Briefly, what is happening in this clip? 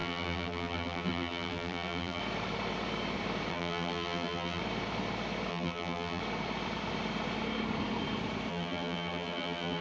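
A fishing boat's engine running steadily, heard from on board, its pitch drifting slightly up and down.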